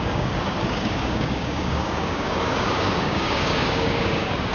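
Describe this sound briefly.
Busy city street traffic: car and van engines passing close, with horns tooting and people's voices in the background.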